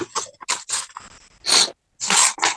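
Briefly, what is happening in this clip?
Irregular bursts of rustling and handling noise.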